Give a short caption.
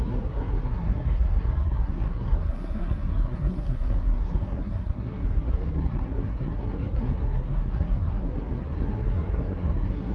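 Steady low rumble of a large ferry's engines, with a faint high whine that comes and goes.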